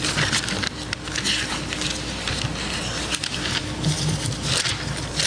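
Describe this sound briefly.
Bible pages being leafed through at a pulpit close to the microphone: an irregular run of paper rustles and flicks, with a faint steady hum underneath.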